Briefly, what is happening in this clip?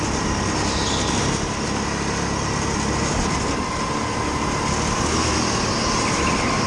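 Go-kart engine running hard around an indoor track, its note rising on the straights and dropping for the corners, over steady road and wind noise.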